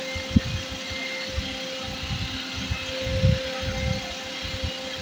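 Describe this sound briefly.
Steady mechanical hum.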